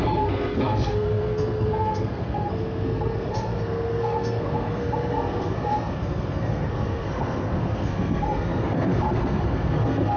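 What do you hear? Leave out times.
Running sound of a JR West 223 series 2000-subseries train, heard inside motor car MoHa 222-2007: a steady rumble of wheels on rail, with the whine of its Mitsubishi IGBT-VVVF-driven traction motors rising slowly in pitch as the train gains speed.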